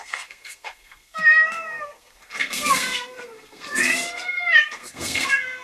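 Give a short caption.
Several domestic cats meowing over and over, their calls rising and falling and overlapping at times, as they wait to be fed. A few brief swishing noises come between the calls.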